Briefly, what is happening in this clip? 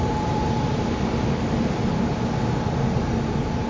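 Kyushu Shinkansen 800 series train running slowly past as it pulls in to stop at the platform, a steady rumble and rush from its wheels and running gear.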